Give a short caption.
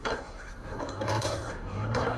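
Hand tap turned in a T-handle tap wrench, cutting a thread into the scooter's metal bracket.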